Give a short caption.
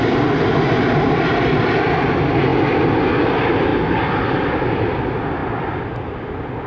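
Airbus A330 airliner's twin General Electric CF6 turbofan engines at takeoff thrust as it rolls down the runway and climbs past.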